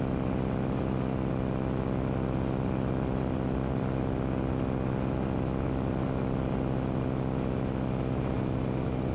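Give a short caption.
Biplane's piston engine and propeller running steadily in cruising flight, an unchanging drone, under a steady rush of air over the wing-mounted microphone.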